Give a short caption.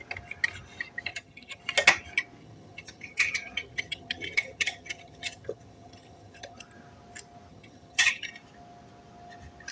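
Scattered small clicks, taps and light scrapes of a plastic toy truck and its small screws being handled and screwed back together on a tabletop, coming in irregular bunches with short gaps between.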